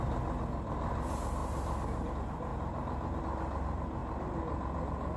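Scania 113 truck's six-cylinder diesel engine running steadily at low revs as the rig reverses slowly. There is a short hiss of air about one and a half seconds in.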